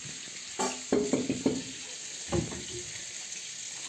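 Kitchen handling noise: several short knocks and scrapes at a stainless steel saucepan and the rustle of a crinkly plastic food packet, over a steady high hiss.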